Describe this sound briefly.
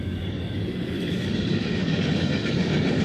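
Freight cars of a BNSF manifest train rolling past: covered hoppers, centerbeam flatcars, autoracks and tank cars rumbling and rattling over the rails. The noise is steady and loud, swelling and easing as different cars go by.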